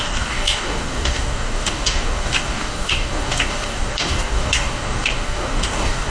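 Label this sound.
sizzling meat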